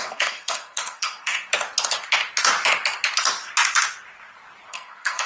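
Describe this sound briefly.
Typing on the Asus TUF FX506 laptop's keyboard: quick runs of key clicks.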